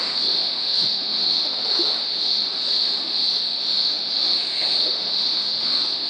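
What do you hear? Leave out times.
A steady, high-pitched insect chorus buzzes without a break, pulsing gently, over the trickle of a shallow rocky stream. Now and then there is a soft splash of feet wading through the water.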